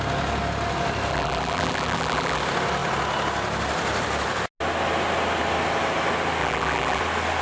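Vintage farm tractor engines running as they drive slowly past. An abrupt cut comes a little over halfway through, then an ERF lorry's diesel engine runs at a steady low hum as it creeps forward.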